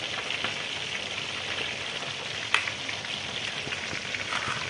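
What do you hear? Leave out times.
Breaded chicken deep-frying in hot oil as the coating crisps: a steady sizzle with scattered sharp pops of spitting oil.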